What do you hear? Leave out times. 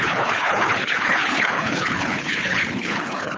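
Steady rushing noise of a motorcycle under way: wind buffeting the microphone together with engine and road noise.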